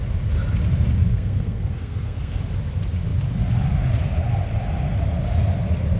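A steady low rumble, with a faint higher hum joining it a little over halfway through.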